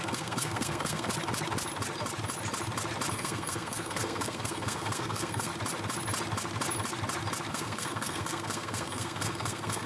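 Old stationary engine running steadily, with an even beat of about four or five knocks a second.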